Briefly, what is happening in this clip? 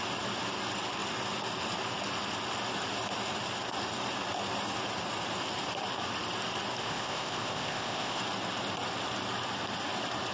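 Spiced masala steadily sizzling and bubbling in a non-stick frying pan as raw chicken pieces are added. Scattered knocks come from the chicken and a metal spatula hitting the pan.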